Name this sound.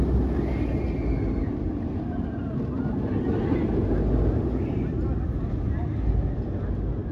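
roller coaster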